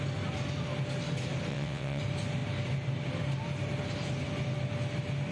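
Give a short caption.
Glass-melting furnace's burner and air blower running with a steady rumbling rush and a constant hum tone.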